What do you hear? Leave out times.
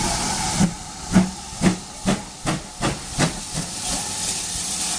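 Steam locomotive blowing off a steady hiss of steam.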